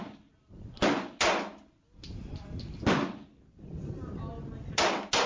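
Sarsılmaz SAR9 METE 9mm semi-automatic pistol being fired, about seven sharp shots each with a short ringing tail: two quick shots at the start, two more around one to one and a half seconds in, a single shot a little past the middle, and a quick pair near the end.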